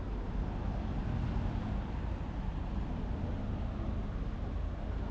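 Steady urban road traffic noise, an even wash of sound with a heavy low rumble.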